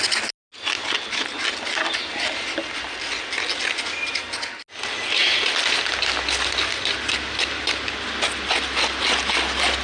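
Knife blade scraping the scales off whole pomfret on a wooden chopping board, in quick repeated strokes several times a second.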